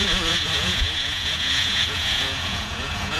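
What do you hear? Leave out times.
Yamaha YZ 125 two-stroke single-cylinder engine revving up and down as the bike is ridden hard through the gears.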